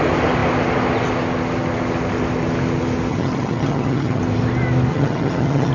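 Tohatsu outboard motor on a small boat running steadily as the boat moves slowly past, a constant engine hum over the wash of water. A brief high chirp about four and a half seconds in.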